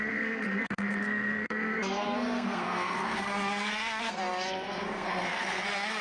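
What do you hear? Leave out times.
Racing kart engines running hard at high revs, heard mostly from onboard, the engine note rising and falling slightly through corners.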